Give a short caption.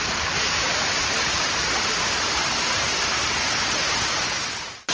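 A rocky creek running, a steady rush of water, swollen after recent rain.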